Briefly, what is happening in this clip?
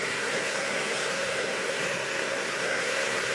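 Four category-4 firework ground fountains spraying sparks with a loud, steady hissing rush that holds without a break.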